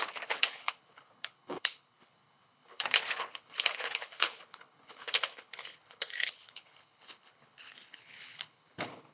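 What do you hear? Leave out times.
Paper rustling and crackling in bursts as the pages of an instruction manual are leafed through and a folded printed sheet is unfolded and handled.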